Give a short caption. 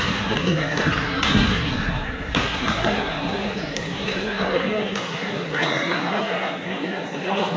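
Badminton rackets hitting shuttlecocks and players' footfalls on a gym floor, many sharp knocks across several courts at once, over a steady background of players' voices in a large hall.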